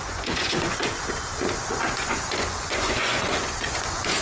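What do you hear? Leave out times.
Plastic kidney grille of a BMW F30 being worked out of the front bumper by hand, its retaining tabs snapping and clicking irregularly as they are pressed and released.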